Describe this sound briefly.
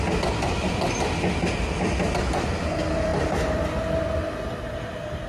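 LIRR M9 electric multiple-unit train pulling away and accelerating. Its traction motors give a whine of several tones rising in pitch as it gathers speed.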